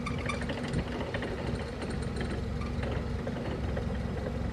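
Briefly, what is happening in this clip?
Clark C 40 LPG-fuelled forklift's engine idling steadily, with a few short clicks and rattles.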